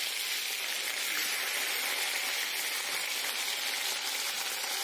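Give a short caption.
Cauliflower florets sizzling as they fry in hot oil in a steel kadai, just after going into the pan.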